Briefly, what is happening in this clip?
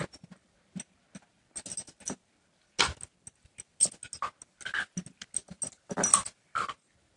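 Male dog whining briefly and repeatedly while moving restlessly about on a bed, with light metallic jingling and bedding rustling as he shifts: the agitation of a male kept apart from a female in heat.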